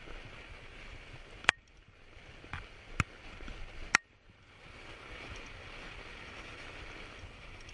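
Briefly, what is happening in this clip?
Fatbike riding over a snow trail: a steady rushing hiss of the fat tyres rolling on snow, with scattered sharp clicks and knocks.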